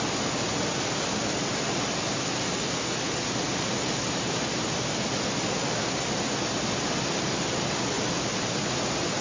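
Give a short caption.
Coffee-processing factory machinery, a belt-driven bean grader and blower, running with a steady, even noise and no distinct knocks or rhythm.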